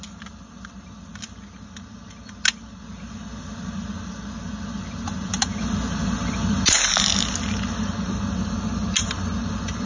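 A few sharp cracks over a low rumble that slowly grows louder. The loudest crack comes about six and a half seconds in and rings briefly, with lighter clicks and cracks before it and another about eight and a half seconds in.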